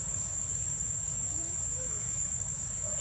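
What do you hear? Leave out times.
Steady high-pitched drone of forest insects, one unbroken tone, over a low steady rumble.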